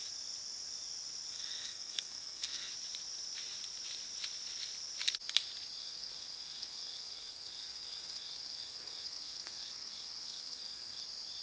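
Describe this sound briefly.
Crickets and other night insects trilling steadily.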